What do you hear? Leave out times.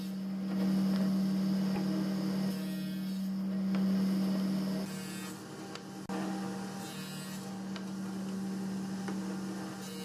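Table saw running and ripping 18 mm birch plywood into strips, the cutting sound rising and falling over several passes.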